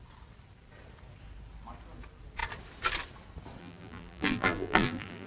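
Hushed room tone broken by a few sharp clicks of snooker balls knocking together: two about two seconds in, then a quick cluster of louder ones near the end.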